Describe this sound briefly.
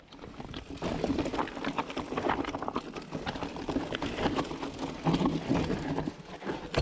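Mountain bike clattering over rough, rocky ground.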